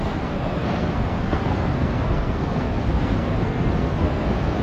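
Rough ocean surf breaking and washing up on a sandy beach, a steady rushing noise.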